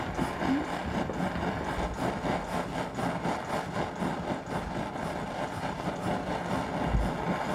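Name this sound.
gas torch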